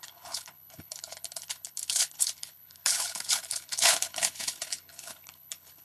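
Foil wrapper of a hockey card pack crinkling and tearing as the pack is pulled from the box and ripped open: a run of irregular crackly rustles, loudest about three to four seconds in, then fading out near the end.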